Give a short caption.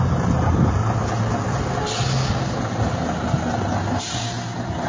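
Old Fiat heavy truck's diesel engine running loud and steady.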